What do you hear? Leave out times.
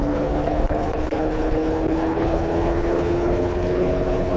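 KTM Duke 200's single-cylinder engine and exhaust pulling under steady acceleration, its note rising slowly and evenly.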